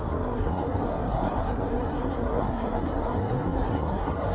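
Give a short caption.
Steady in-flight cabin noise of a Boeing 777-300ER: a low rumble of engines and rushing air.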